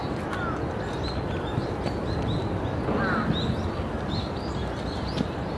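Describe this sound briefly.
Wild birds calling: a run of short, high chirps repeated over and over, with three lower, falling calls mixed in, over a steady outdoor background hum.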